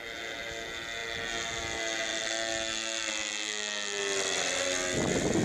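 The twin engines of a Nitro Models P-38 radio-controlled warbird fly past overhead. Their steady engine note grows louder as the plane approaches and drops slightly in pitch as it passes. About four and a half seconds in, a loud rough rushing noise cuts in.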